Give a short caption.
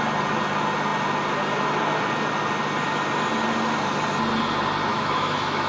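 Metal-turning lathe running steadily, a constant mechanical hum with a held gear whine.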